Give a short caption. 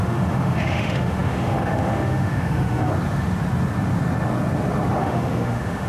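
Bombardier Challenger business jet's rear-mounted turbofans running at taxi power from a distance: a steady low rumble with a faint thin whine.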